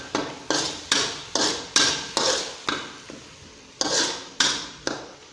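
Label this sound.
wok spatula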